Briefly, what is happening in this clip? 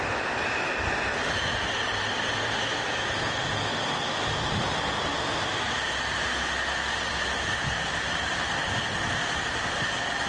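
JR KiHa 47 and KiHa 40 diesel railcars with their original six-cylinder DMF15HSA diesel engines, running hard under power as the two-car set pulls away and passes close by, with a steady high-pitched whine over the engine noise.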